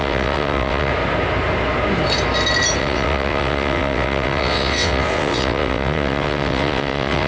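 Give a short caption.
Steel pipe wrenches clinking together and against the pavement as they are picked up, with four short metallic clinks.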